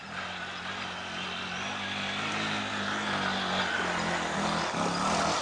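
Off-road motorcycle engine working up a steep dirt slope, growing louder as it comes closer, its pitch rising and dipping with the throttle.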